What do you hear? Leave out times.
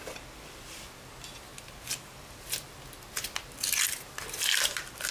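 Small plastic makeup containers and a plastic case being handled and opened by hand.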